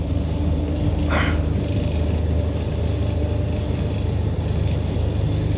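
Scania coach engine idling, a steady low drone heard inside the passenger cabin, with one short faint scrape about one and a half seconds in.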